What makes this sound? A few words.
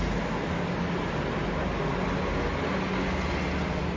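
rumble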